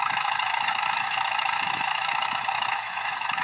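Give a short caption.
Ford 6610 tractor's four-cylinder diesel engine running steadily.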